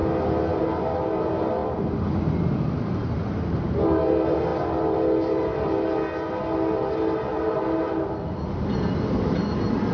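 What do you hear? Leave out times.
Norfolk Southern diesel freight locomotive sounding its horn in several blasts.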